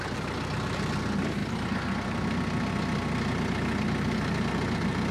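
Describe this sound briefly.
An engine running steadily at a constant speed, with a faint high whine that comes and goes.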